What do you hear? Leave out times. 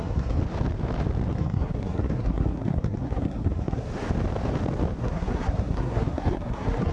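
Wind buffeting the microphone of a rider on a moving motorcycle: a loud, steady rush that drowns out any other sound.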